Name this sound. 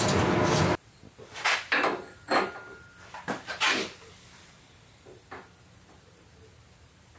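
metal tubing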